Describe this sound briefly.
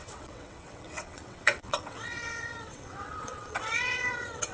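A few sharp clinks of a fork on a plate.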